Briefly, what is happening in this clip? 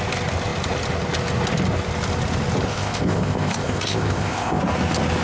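CAT 259D compact track loader's diesel engine running steadily under load while it drives a hydraulic snowblower attachment through snow, with a steady whine and scattered sharp clicks. It grows steadily louder as the machine approaches.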